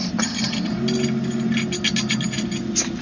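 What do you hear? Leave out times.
Light metallic clinks and taps as steel bolts, nuts and a flat steel adapter plate are handled and fitted onto an engine stand's mounting head.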